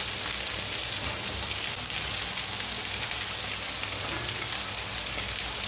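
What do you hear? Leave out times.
Mixed vegetables sizzling in hot oil in a nonstick wok.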